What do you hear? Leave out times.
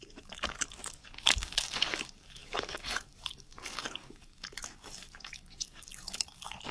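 Macarons being bitten and chewed close to a binaural microphone: the crisp shells crunch in irregular bites and chews.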